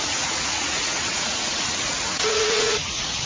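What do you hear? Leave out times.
Steady hiss of water spray from a misting fountain.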